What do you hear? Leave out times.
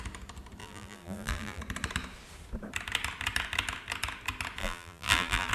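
Typing on a GMMK TKL mechanical keyboard fitted with lubed and filmed Gateron Yellow linear switches and PBT keycaps.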